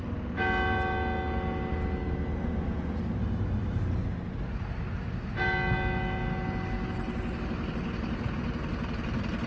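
A single church bell of the Basilica of Our Lady of Good Help tolling slowly after a funeral: two strokes about five seconds apart, each ringing on and fading between strokes.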